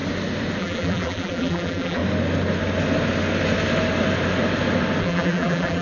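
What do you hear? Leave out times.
Diesel engine of a Kubota DC70 rice combine harvester running steadily under load as it harvests through soft, sticky mud: a continuous low drone.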